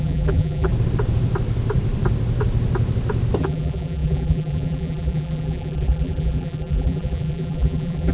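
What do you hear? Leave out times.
Inside a lorry cab.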